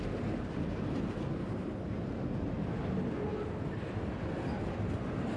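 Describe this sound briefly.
Diesel freight locomotives passing close by with their engines running.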